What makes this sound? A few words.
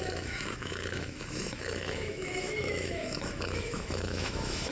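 cat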